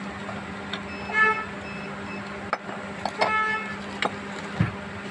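Two short toots of a vehicle horn, about two seconds apart, over a steady low hum, with a few light clicks of metal parts being handled on a workbench.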